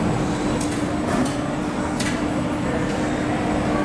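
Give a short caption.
Steady rumble of an Airbus A320-family airliner and its tow tug on the apron, with a constant hum and a few faint clicks.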